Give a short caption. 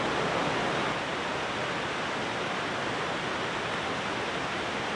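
River water rushing steadily, a constant loud hiss of flowing water.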